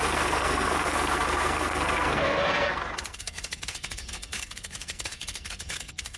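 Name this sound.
engine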